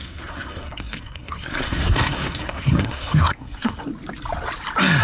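Seawater splashing and dripping as a swimmer climbs a boat's swim ladder out of the sea, carrying a wet puppy. Several sudden louder splashes or knocks come in the middle, and a bigger surge of splashing comes about four and a half seconds in.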